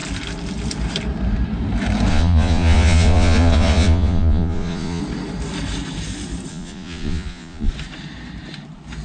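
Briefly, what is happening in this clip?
Someone eating in a parked car: quiet chewing and the paper wrapper of a pulled pork sandwich rustling.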